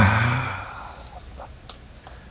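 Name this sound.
man's voice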